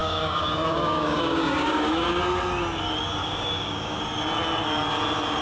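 Quadcopter in flight: the steady buzz of its propellers and motors, shifting in pitch as the throttle changes, and loudest about one and a half seconds in as it passes close.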